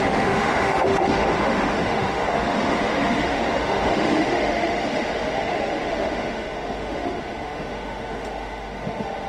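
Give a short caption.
JR East 701 series 5500-subseries electric train pulling away and accelerating: its inverter-driven traction motors give a whine that rises in pitch, and wheels clatter over the rails as it passes.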